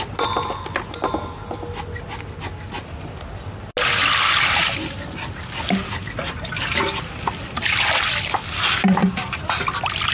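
Light taps and wet handling as skinned frogs are moved into a steel bowl. Partway through, water suddenly pours into the bowl, followed by splashing and sloshing as hands wash the frogs in it.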